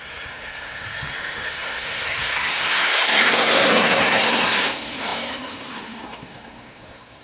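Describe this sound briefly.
The brushless electric motor of an HPI Savage Flux HP XL RC monster truck whines as the truck accelerates, with tyre noise.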